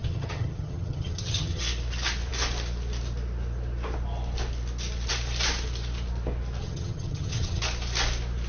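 Foil trading-card packs crinkling and tearing open by hand, and cards being slid and flipped through, in short scattered rustles over a steady low hum.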